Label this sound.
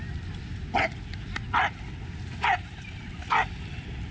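dog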